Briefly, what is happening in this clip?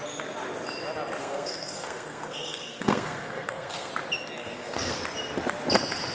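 Table tennis ball striking the bats and the table in rallies, a run of short sharp clicks and high pings in a large hall, with voices in the background.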